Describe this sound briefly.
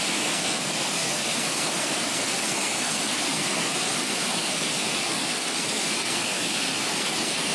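Waterfall pouring over rocks close by: a loud, steady rush of white water.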